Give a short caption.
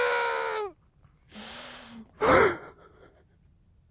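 A man sobbing, drawing ragged, gasping breaths.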